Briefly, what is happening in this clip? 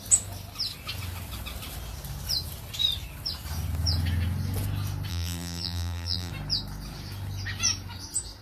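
A flock of captive finches, mostly zebra finches, calling: a constant chatter of short, high, downward-sliding chirps from many birds at once.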